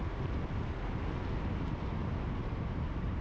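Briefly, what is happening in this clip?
Steady road noise of a car driving in the rain: a low rumble with the hiss of tyres on a wet road.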